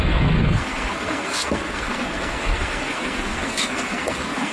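Wind buffeting the microphone briefly at the start, then a steady outdoor hiss with a few soft clicks as a knife cuts sweet potato chunks over a pot of water.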